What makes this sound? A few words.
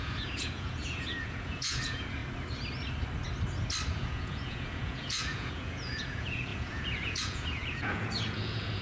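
grackle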